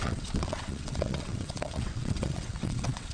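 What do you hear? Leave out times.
Horse's hooves striking sand arena footing in a quick, uneven rhythm of hoofbeats as it canters, over a steady low rumble.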